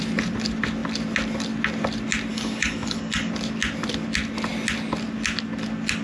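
Hand screwdriver driving a wood screw into the barn door latch's eye plate, a sharp click about twice a second as it is turned, with a few more clicks near the end. A steady low hum sits underneath.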